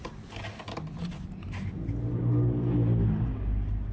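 A passing motor vehicle's engine, its hum swelling from about halfway through and easing off near the end. Before it come a few light clicks and knocks of hands working on the bike's rear wheel.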